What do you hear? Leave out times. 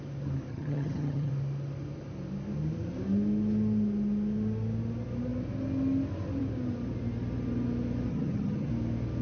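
Alexander Dennis Enviro 200 bus's 6.7-litre diesel engine and Allison automatic gearbox heard from inside the saloon as the bus drives along. The engine note shifts pitch several times.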